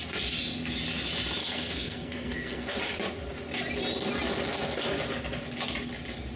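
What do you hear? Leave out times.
A few sharp clicks and knocks at uneven gaps over quiet outdoor background.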